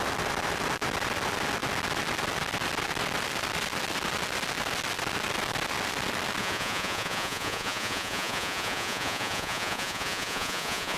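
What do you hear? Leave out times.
Brushless electric motor of a Multiplex Easy Star RC plane whining, heard from on board through the video link's audio.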